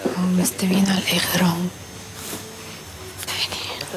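Hushed speech: a voice speaking quietly for about a second and a half, then low room tone for the rest.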